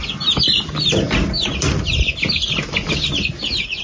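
A brooder of about 2.5-week-old Rhode Island Red and Black Australorp chicks peeping without a break, many quick downward-sliding peeps overlapping. A few sharp knocks and scuffles sound in the tub, the loudest about two seconds in.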